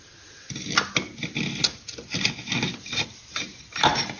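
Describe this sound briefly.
Steel transmission gear cluster being worked by hand into a Triumph 650 four-speed gearbox shell.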